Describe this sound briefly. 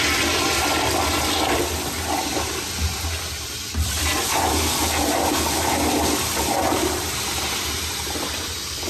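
American Standard Afwall toilet bowl flushed by its flushometer valve.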